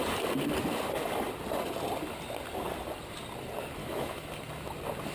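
Pool water splashing and sloshing as dogs swim through it, loudest at the start and settling down as the churn eases.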